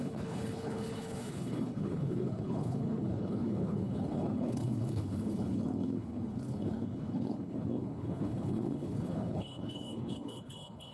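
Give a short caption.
A procession of motorcycles, cruisers and sportbikes, riding slowly past one after another, engines running and revving.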